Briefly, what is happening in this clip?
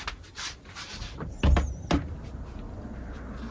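An interior door being handled.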